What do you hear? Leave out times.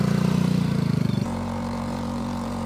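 Children's quad bike motor running as it is ridden.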